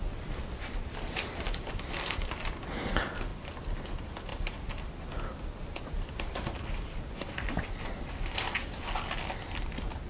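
Thin pages of a thick hardback book being turned and leafed through: faint irregular paper rustles and light flicks, with a couple of louder page turns.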